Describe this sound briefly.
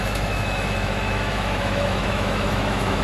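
The diesel engine of an LS XR3135 compact tractor running steadily while the tractor maneuvers with its front loader.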